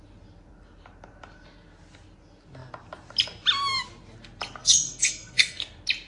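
Baby monkey sucking faintly at a milk bottle, then breaking into a run of loud, high-pitched squealing cries about two and a half seconds in, the first a long cry falling in pitch, while it fusses for its milk bottle.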